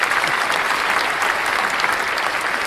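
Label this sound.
applause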